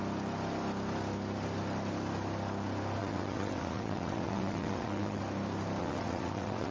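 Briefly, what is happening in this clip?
Airboat's engine and air propeller running loud and steady.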